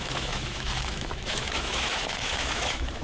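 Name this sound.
footsteps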